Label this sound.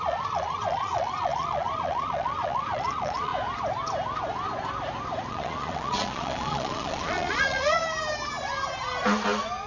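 siren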